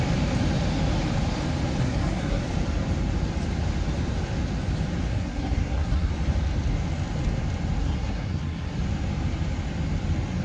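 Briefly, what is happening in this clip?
Steady road and engine rumble of a car being driven.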